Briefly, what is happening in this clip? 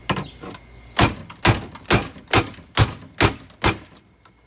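A run of hard knocks on hard plastic: a few light taps.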